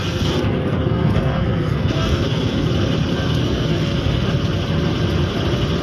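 KSRTC bus engine running steadily, a dense low sound with a faint steady hum above it.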